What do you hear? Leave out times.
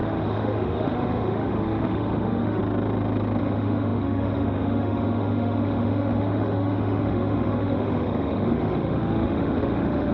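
Stels 800D ATV engine running steadily.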